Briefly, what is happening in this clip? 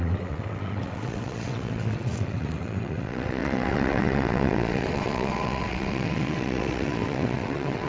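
Twin-engine jet airliner passing overhead.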